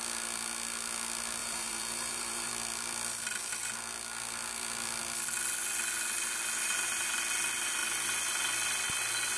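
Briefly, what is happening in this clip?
Harbor Freight 1x30 belt sander running steadily while a hatchet's edge is ground on the belt.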